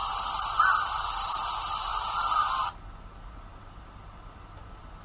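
Steady hiss that cuts off suddenly about halfway through, leaving faint quiet background with a couple of tiny high ticks near the end.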